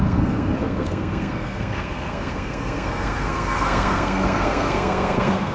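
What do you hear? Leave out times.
Road traffic noise, swelling and fading as vehicles pass.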